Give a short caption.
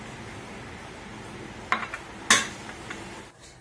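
Aluminium Prestige Deluxe pressure cooker lid knocking and clanking as it is gripped and unlocked to open the cooker after cooking.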